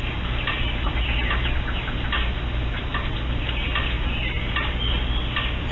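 Outdoor night audio from a security camera's microphone: a steady low electrical hum with irregular faint clicks and short high chirps scattered through it.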